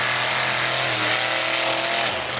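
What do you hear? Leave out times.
Monster truck engine running loud under hard throttle, its pitch rising and falling with repeated revs as the truck drives over crushed cars.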